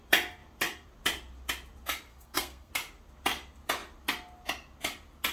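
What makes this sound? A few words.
ice chipping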